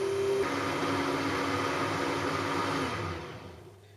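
Hand-held immersion blender running in a plastic jug of whipped evaporated milk and coffee mixture: a steady motor whine that drops to a lower pitch under a second in, then winds down and stops near the end.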